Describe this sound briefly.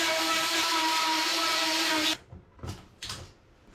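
Oscillating multi-tool running steadily with a high, even buzz as it cuts into wooden tongue-and-groove panelling.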